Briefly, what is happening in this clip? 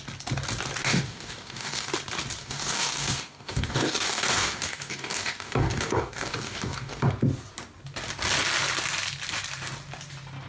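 Plastic shrink-wrap being torn and peeled off a cardboard product box, crinkling and crackling with many irregular sharp clicks and taps as it is handled.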